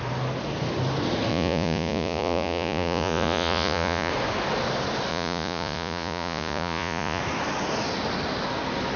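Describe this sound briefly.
Traffic on a rain-wet street.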